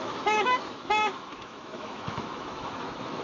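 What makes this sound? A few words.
miniature train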